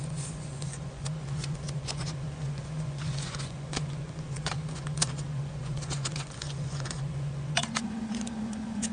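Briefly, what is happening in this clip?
Crinkling cellophane packets and rustling paper as craft supplies are handled, with scattered small clicks and taps.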